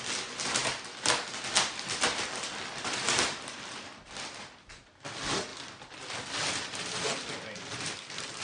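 Clear plastic mattress wrapping being cut and pulled off, crinkling and rustling unevenly with sharp crackles and a short lull about four and a half seconds in.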